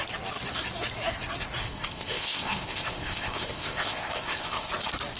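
Dogs panting and scuffling on wood-chip mulch as they play, with scattered short, sharp sounds; the loudest come about two seconds in and again about four and a half seconds in.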